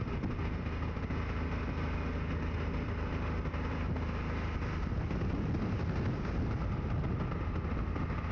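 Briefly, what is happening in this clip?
An open-sided vehicle's engine running steadily at road speed, under a heavy rush of wind buffeting the microphone.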